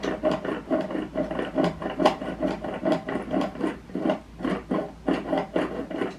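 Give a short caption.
Baby Alive Magic Mixer toy blender worked by hand, its top pressed down again and again.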